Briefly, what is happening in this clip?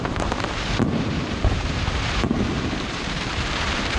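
Fireworks display: aerial shells bursting in repeated sharp booms over dense crackling.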